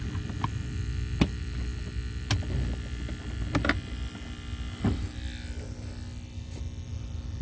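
Plastic and plug handling: about five sharp clicks and knocks as an electrical plug and cord are pushed into an outlet inside a cut-open plastic bucket, over a steady low rumble of wind on the microphone.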